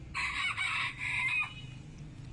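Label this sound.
fowl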